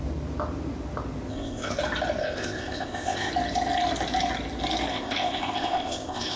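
Fresh-squeezed orange juice poured from a bowl through a small strainer into a tall glass. A soft trickle starts about one and a half seconds in, after a few light clicks.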